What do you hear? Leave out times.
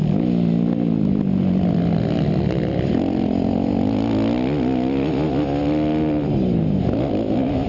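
Motocross dirt bike engine revving up and down again and again under hard riding.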